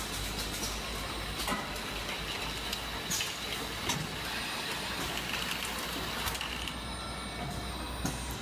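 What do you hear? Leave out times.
Automatic piston filling and capping line for engine oil bottles running, with pneumatic filler heads.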